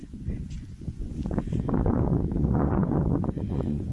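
Wind buffeting the microphone in a heavy low rumble, with footsteps on wet, boggy ground.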